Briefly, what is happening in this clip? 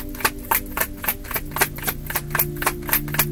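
A deck of tarot cards being shuffled by hand.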